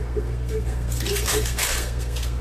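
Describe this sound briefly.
Trading cards and pack wrappers being handled.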